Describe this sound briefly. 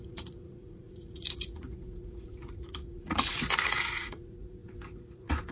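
Plastic Lego Technic parts of a toy garbage truck clicking and knocking as the front loader arm is fitted with its recycling bin and lifted.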